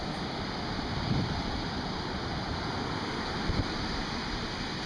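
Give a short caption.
Surf breaking and washing up onto a sandy beach: a steady, even rush of waves.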